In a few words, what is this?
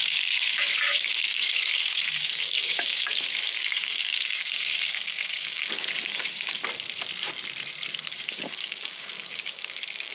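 frying food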